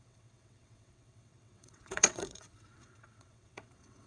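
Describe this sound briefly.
Handling of a cordless soldering iron's opened plastic housing and its small parts.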